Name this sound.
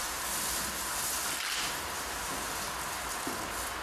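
hair handling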